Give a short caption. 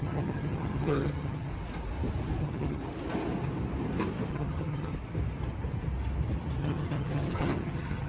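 Vintage electric tram, a Sydney P-class car, rolling slowly past close by: a steady low rumble of wheels and running gear with a few sharp clicks.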